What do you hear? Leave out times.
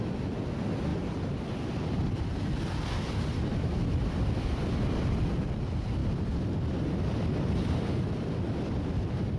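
Sea surf breaking on a sandy beach, mixed with strong wind buffeting the microphone.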